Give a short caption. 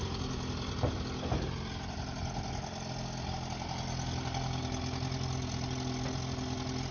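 1957 Johnson 7.5 hp two-stroke twin outboard running steadily at idle in a test tank.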